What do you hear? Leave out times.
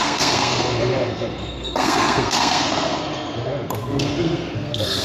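Frontenis rally.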